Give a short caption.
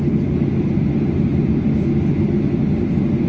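Airliner cabin noise while taxiing: the jet engines at low taxi power and the rolling of the plane make a steady, low drone with an even hum, heard from inside the passenger cabin.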